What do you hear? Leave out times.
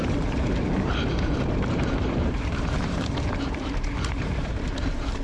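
Specialized Levo electric mountain bike ridden along a dirt singletrack. The mid-drive motor gives a steady hum under constant wind noise on the microphone, with clicks and rattles from the bike over the rough trail.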